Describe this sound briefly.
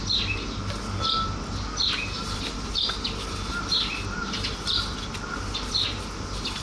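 A bird calling over and over.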